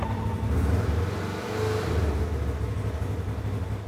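A Polaris RZR XP 1000 side-by-side's twin-cylinder engine running, a steady low rumble that swells slightly about a second in and again near two seconds.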